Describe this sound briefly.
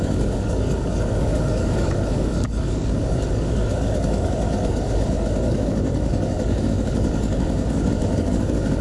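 Off-road motorcycle engine running under way on a trail, a continuous drone whose pitch drifts up and down with the throttle.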